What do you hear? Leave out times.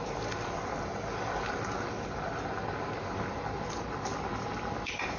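Chicken stock boiling hard in a stainless steel pot, a steady bubbling, stirred with a spatula.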